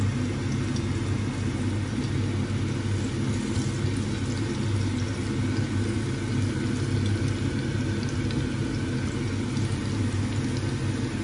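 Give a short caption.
Diced red onion frying in hot oil in a pan: a steady sizzle with faint crackling, over a constant low rumble.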